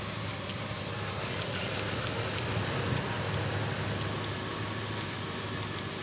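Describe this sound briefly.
Ford F-150 engine idling with a misfire.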